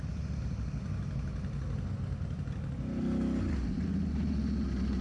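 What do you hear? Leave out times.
ATV engine running.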